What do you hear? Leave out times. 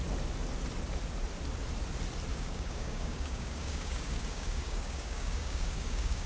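Thunderstorm.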